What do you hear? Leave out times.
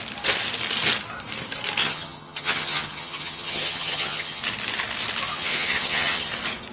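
Clear plastic bag crinkling and rustling irregularly as a rifle scope is pulled out of it by hand, with a few sharp clicks from the handling.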